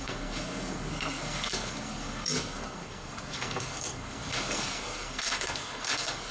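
A fork clinking and tapping against a plate of food while eating: a few short, sharp clicks spread out, the loudest about two and a half seconds in and a small cluster near the end.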